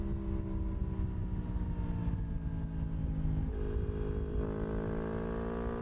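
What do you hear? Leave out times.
Yamaha MT-10's crossplane inline-four running through an Akrapovič slip-on exhaust while riding.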